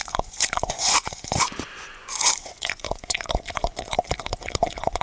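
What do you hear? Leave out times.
Wet mouth sounds made into a cardboard toilet-paper roll held against the microphone.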